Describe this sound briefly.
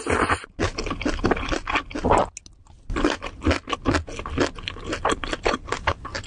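Close-miked eating sounds: crunchy bites and wet chewing, broken by several abrupt cuts between clips.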